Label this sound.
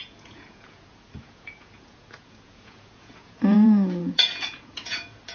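fork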